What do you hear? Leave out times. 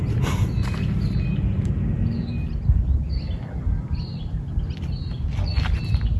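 Outdoor ambience of a low, steady wind rumble on the microphone.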